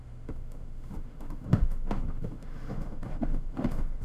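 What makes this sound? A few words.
puzzle tiles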